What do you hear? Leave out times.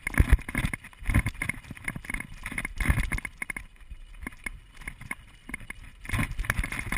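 Mountain bike riding fast over a rough dirt trail: a constant, irregular clatter and knocking as the bike and camera jolt over roots and bumps, with tyre rumble underneath.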